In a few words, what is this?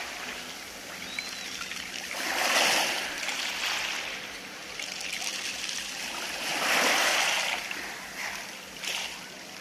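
waves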